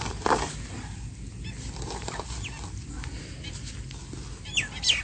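Hand post-hole auger being twisted into wet soil, with faint scraping and soft clicks. A few quick, falling bird chirps come in near the end.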